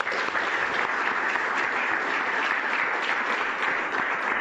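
Audience applauding, starting all at once and fading away near the end.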